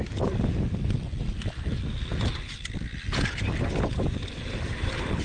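Wind buffeting an action camera's microphone while riding fast down a dirt jump line on a mountain bike, with the tyres rumbling over packed dirt and the bike rattling. A sharper clatter comes about three seconds in.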